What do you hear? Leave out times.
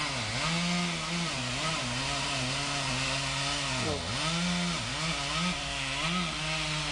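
Chainsaw cutting through a tree trunk, its engine revving up and dropping back again and again as it cuts. Under it a crane's engine runs steadily.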